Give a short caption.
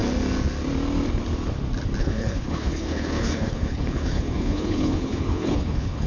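Off-road dirt bike engine running on a rough trail ride, heard from on the bike, its pitch rising and falling with the throttle. Frequent knocks and rattles come from the bike riding over the bumpy ground.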